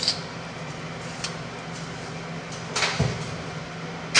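Oven door opened with a thump about three seconds in, then a metal muffin tin slid onto the oven rack with a short, loud scraping rattle near the end, over a steady low hum.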